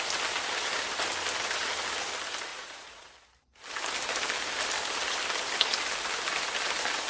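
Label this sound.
rain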